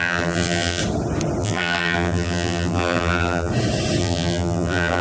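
A person's breathing: three short breathy huffs about two seconds apart, over a steady low hiss of room noise.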